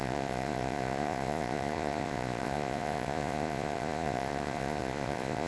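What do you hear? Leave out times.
Steady mechanical drone with a low hum and a constant high whine that fades and returns.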